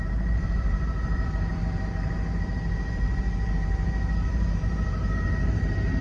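Helicopter cabin noise in flight: a steady, loud low drone from the rotor and engine, with a thin, steady high whine above it.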